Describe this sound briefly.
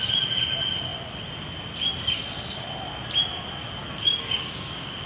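Outdoor ambience of birds and insects.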